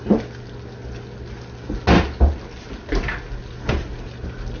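A few short knocks and clinks of glassware and kitchenware being handled, the loudest about two seconds in, over a faint steady hum.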